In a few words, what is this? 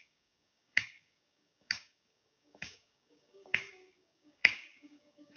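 finger snap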